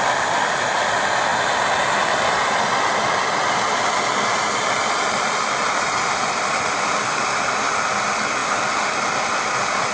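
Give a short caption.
Gas torch flame hissing steadily as it fires powdered enamel onto copper pieces.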